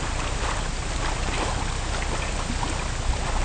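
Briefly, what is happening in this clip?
Wind buffeting the microphone.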